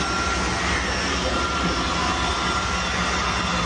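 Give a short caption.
Robot vacuum cleaner running: a loud, steady whir with a faint thin whine above it.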